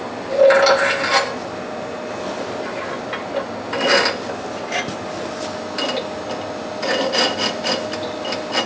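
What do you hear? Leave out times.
A hand socket ratchet clicking in quick runs as bolts on a steel shop press are turned, with clanks and rattles of steel parts and tools.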